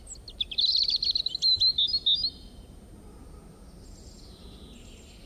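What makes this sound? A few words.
bird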